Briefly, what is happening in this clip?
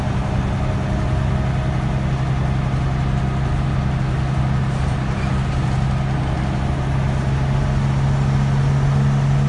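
Scania L94UB bus heard from inside the cabin.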